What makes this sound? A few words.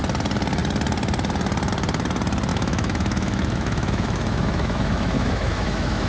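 boat engine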